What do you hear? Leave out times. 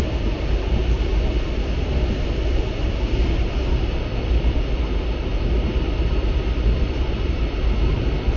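Interior running noise of a Mugunghwa passenger train car.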